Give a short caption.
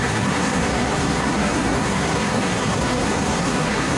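TCM automatic horizontal hydraulic baler running while fibre is fed into its hopper: a steady mechanical din with a faint steady hum.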